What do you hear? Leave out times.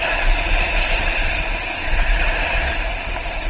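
Wind rushing over a helmet-mounted camera and knobby tyres rolling on a dirt trail as a downhill mountain bike runs at speed, with a few knocks from the bike.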